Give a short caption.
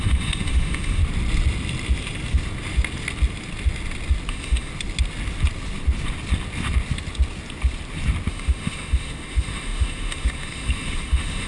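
Mountain bike rolling along a dirt singletrack: a low rumble of tyres on the trail.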